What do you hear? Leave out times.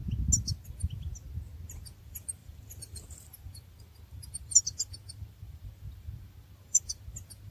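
European goldfinches twittering: short, high chirps scattered all through, in quick clusters.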